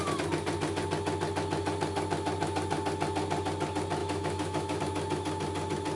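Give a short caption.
CNY computerized embroidery machine stitching a design.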